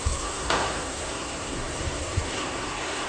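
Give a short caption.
Sectional warping machine running, its drum winding yarn drawn off a creel of cones.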